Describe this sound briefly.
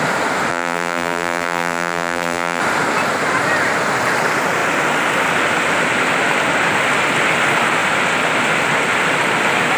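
Fast, muddy river rushing over rocks.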